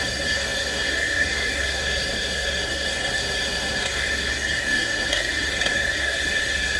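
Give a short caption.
NEC D3724 426 MB hard drive spinning with a steady whine over a low hum.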